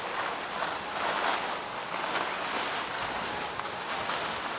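Skis sliding over packed snow: a steady scraping rush that swells and eases every second or so.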